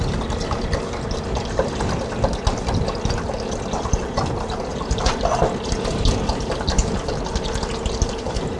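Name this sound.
pouring liquid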